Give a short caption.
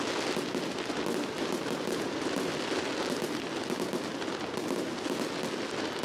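Aerial fireworks display: shells bursting in quick succession over a steady crackle.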